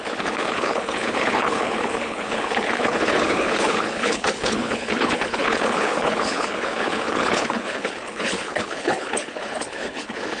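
Pivot Switchblade mountain bike rolling along a dirt trail: a steady crunching hiss of tyres on the ground with frequent sharp clicks and rattles from the bike.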